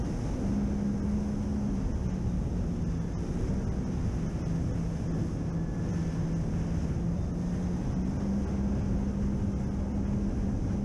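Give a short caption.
Jet ski engine running steadily while under way, its pitch stepping slightly up and down, over the rush of water and wind buffeting the microphone.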